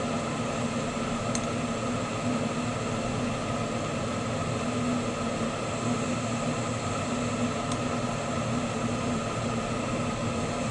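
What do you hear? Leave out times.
Steady rushing of a lampworking torch flame, with a low, even hum beneath it.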